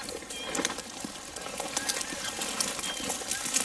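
Dry, dead grass rustling and crackling as a hunter and beagles push through it on foot, with a few short, faint high chirps mixed in.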